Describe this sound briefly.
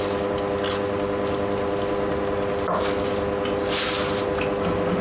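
Close-up eating sounds: crisp flaky pastry crackling as it is bitten and chewed.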